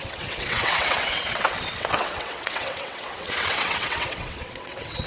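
Ground fireworks fountains hissing and crackling, swelling twice, with scattered sharp pops.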